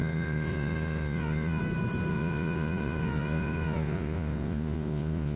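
Boeing 737 cabin noise while taxiing: a steady low rumble with a high jet-engine whine. The whine wavers about one and a half seconds in, then falls in pitch and fades out about three and a half seconds in as the engines wind down.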